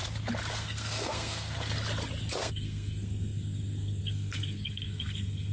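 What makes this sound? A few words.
water splash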